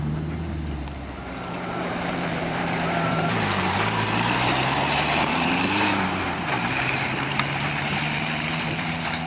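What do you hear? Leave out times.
BMS Ranch Pony 1000 UTV's engine running as it drives on a dirt trail, its pitch falling and rising a few times as it eases off and speeds up again, over the noise of tyres on dirt.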